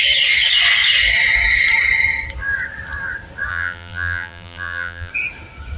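Outdoor bird calls: about two and a half seconds in, a steady high hum with busy chirping cuts off, and a bird gives a run of about five short, evenly spaced calls.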